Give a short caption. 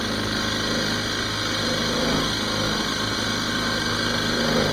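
Benchtop milling machine spindle running at about 1500 RPM while an end mill takes a slow, light finishing pass along an aluminum blank. The motor and cutting noise is steady and even.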